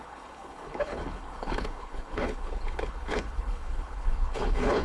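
A heavy chrome Lofrans anchor windlass is set down and shifted on a fibreglass deck: a series of knocks and scrapes as its metal base is slid into place, with a louder knock right at the end. A low rumble runs under it from about a second in.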